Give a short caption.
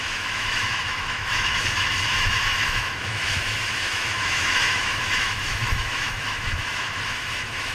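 Skis scraping and chattering over firm, suncupped glacier snow during a fast run, with wind buffeting the microphone as a steady low rumble. Irregular thumps come as the skis hit the bumps.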